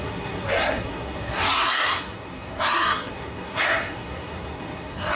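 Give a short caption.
Macaw squawking: five loud calls.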